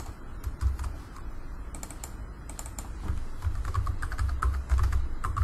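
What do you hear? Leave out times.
Typing on a computer keyboard in several short bursts of key clicks, with pauses between.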